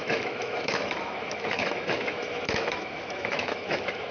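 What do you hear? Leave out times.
Automatic wire-forming machine bending steel wire into square belt buckles, running with a continuous rapid clatter of metal clicks and clacks over a steady hum.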